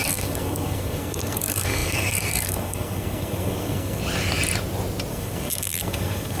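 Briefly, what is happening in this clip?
Spinning reel worked while fighting a hooked squid: faint, scattered short high-pitched rasps.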